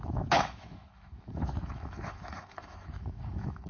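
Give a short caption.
Pistol fired in quick strings of two or three shots.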